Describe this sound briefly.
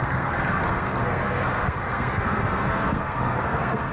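Steady murmur of a ballpark crowd over a low background rumble, heard inside the large enclosed stadium.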